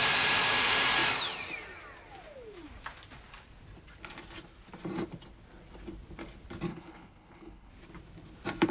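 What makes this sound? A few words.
electric motor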